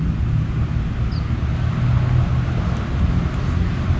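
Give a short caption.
Steady low rumble of road traffic.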